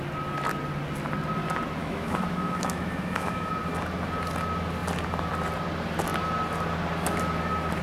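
A vehicle's reversing alarm beeping steadily, about two beeps a second, over the low steady drone of its running engine.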